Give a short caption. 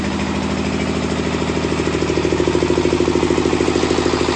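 Stationary single-cylinder diesel engine of a firewood-splitting machine running steadily, its firing pulses fast and even.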